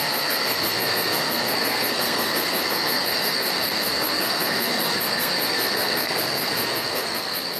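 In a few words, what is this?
insects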